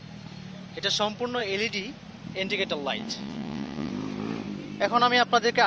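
A person talking in short phrases over the steady low hum of a Yamaha Fazer Fi V2's single-cylinder engine idling.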